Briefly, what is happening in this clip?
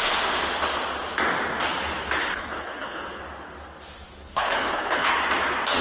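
Table-tennis rally: the ball clicking off rubber paddles and bouncing on a Butterfly Octet table, each hit ringing on in the room.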